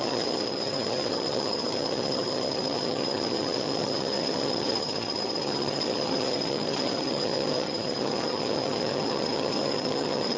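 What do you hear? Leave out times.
Class 20 diesel locomotive's English Electric 8SVT engine working hard on the move, with its throbbing 'chopper' beat and a high turbocharger whistle.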